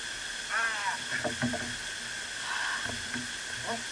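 Knocks and thuds on the hull of a small fishing boat while a big fish is played on a bent rod, a cluster of them a little after a second in and one more near the end. A short strained vocal sound from the angler comes about a second in, over a steady high hum.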